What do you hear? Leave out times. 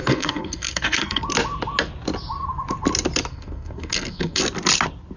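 Vespa LX front fork parts being handled and fitted.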